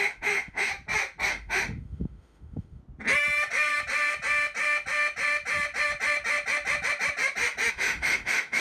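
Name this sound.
duck call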